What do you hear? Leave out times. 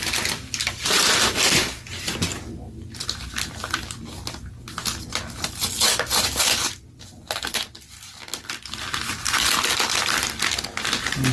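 Packing paper crumpling and rustling and cardboard being handled and torn as a shipping box is opened and emptied, in irregular bursts.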